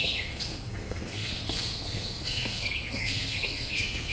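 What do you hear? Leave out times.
Songbirds chirping in a quick, continuous series of short arching notes, over a faint steady outdoor hum.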